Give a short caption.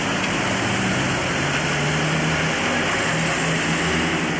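Muddy floodwater running across a street, a steady rushing hiss of water.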